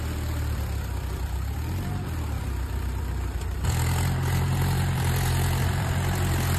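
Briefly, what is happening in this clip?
Small tractor engine running steadily, its pitch dipping briefly a few times as it is worked.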